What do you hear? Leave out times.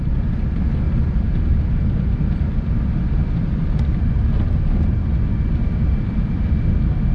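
Cabin noise inside a Boeing 777-300 taxiing at walking-to-jogging pace: the jet engines at taxi power as a steady low rumble, with a faint steady high whine.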